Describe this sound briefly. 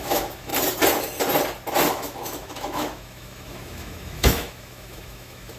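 Kitchen things being handled off camera.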